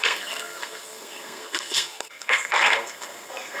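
A few light, scattered clicks and knocks of small hard-plastic toy shapes being handled and set down on a tabletop.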